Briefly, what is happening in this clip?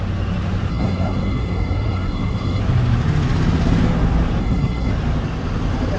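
A petrol dispenser's pump hums steadily while petrol flows into a scooter's tank.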